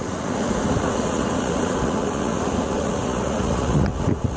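Steady rushing wind noise on a handheld camera's microphone, with a sharp click about four seconds in.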